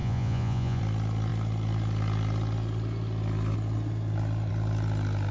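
Farm tractor's diesel engine running steadily at an even speed, under load as it drags a tiller through a flooded paddy field on iron cage wheels.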